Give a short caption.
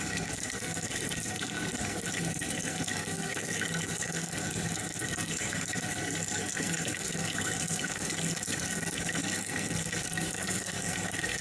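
Aquarium water bubbling and trickling steadily, with many small drips and splashes, over a faint low hum.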